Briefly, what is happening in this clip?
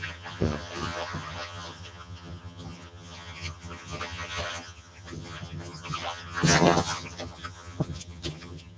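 Choppy water splashing and rushing along the hull and outrigger float of a Hobie sailing kayak under way.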